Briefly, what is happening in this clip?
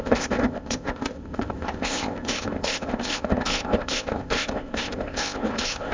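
Hand ratchet with a socket extension clicking as the battery hold-down brace bolts are turned.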